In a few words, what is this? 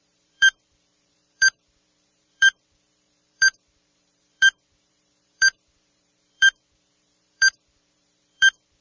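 timer beep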